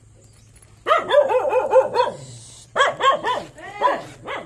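Dogs barking in two quick runs of repeated barks, starting about half a second in and again about two and a half seconds in.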